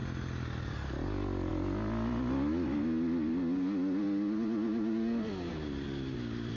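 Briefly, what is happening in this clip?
KTM 250 SX-F four-stroke single-cylinder motocross engine under hard riding, its pitch climbing as it revs out and dropping back at each shift or roll-off, over and over.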